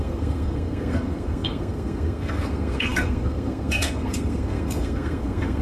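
Hot oil sizzling steadily in a skillet as tortillas fry into taco shells, with a few sharp clicks of metal tongs against the pan and plate, the loudest about three and four seconds in.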